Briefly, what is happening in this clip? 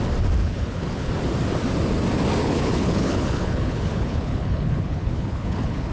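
Ocean surf breaking and washing up the beach, swelling and fading in waves, with wind rumbling on the microphone in gusts.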